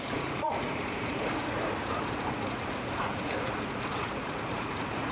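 A single sharp pop of a baseball smacking into a leather glove, followed about half a second later by a short shouted call of "One!", typical of a ball-and-strike call.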